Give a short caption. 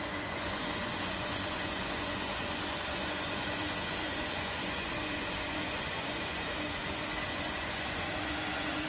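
Jelance CNC multi-spindle mortising machine running: a steady loud machine noise with a high-pitched spindle whine.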